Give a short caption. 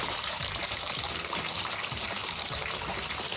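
Water pouring steadily from a bathtub spout into a drinking glass held under it, the shower valve turned to full hot.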